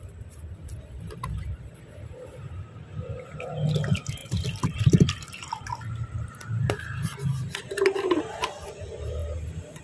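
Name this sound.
pouring water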